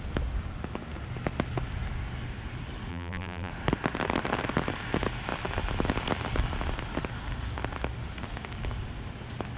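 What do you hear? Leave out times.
Raindrops hitting an umbrella overhead.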